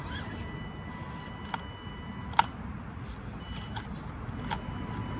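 Element RC Enduro24 micro crawler creeping over rocks, its small electric motor giving a faint, thin whine that comes and goes with the throttle, with a few sharp clicks, the loudest about two seconds in.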